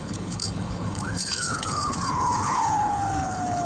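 Ambulance siren sounding one long falling wail that starts about a second in and cuts off abruptly near the end. Underneath it is the steady low road and engine noise inside the ambulance's cab at high speed.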